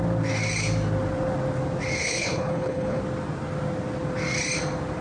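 An owl giving three short, harsh, hissing screeches, about two seconds apart.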